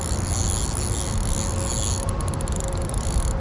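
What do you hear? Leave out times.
Wind buffeting the microphone.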